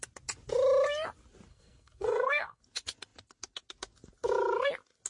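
A domestic cat meowing three times, each call about half a second long, with runs of quick sharp clicks between the calls.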